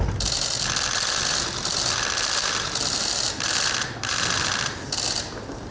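Press cameras' shutters firing in rapid bursts, several runs of fast clicks with short breaks between them.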